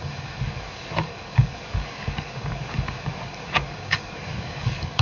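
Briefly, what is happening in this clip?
Rubber stamp and Stamparatus stamp positioner handled on the work surface.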